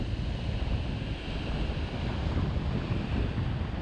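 Ocean surf breaking and washing in foam across a rock platform, a steady rushing hiss, with wind rumbling on the microphone.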